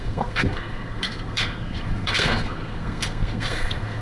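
Metal garden gate being unlatched and swung open: a series of short metal clicks and knocks.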